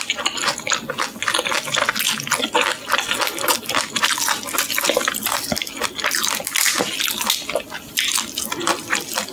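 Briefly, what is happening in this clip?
Close-up chewing of salt-grilled shrimp: dense crunching and wet, squishy mouth sounds.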